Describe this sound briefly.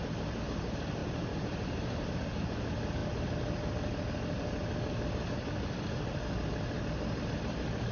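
Barge diesel engine running steadily with a low, even drone.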